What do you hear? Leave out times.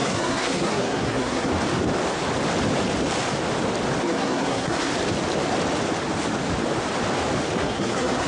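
Sea waves washing against the shore and wind buffeting the microphone: a steady rushing noise with a few brief louder surges now and then.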